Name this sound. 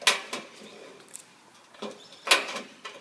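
drill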